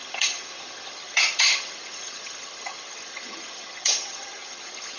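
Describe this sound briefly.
Sharp clicks and taps from a spinning fishing reel and its small parts being handled during repair.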